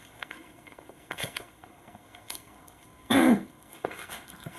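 A person eating, with faint chewing and a soft click, then one short, loud cough a little past three seconds in.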